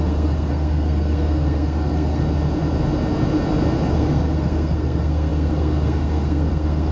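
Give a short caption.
Steady low rumble of jet engines and rushing air heard inside an airliner's cabin during the climb after takeoff.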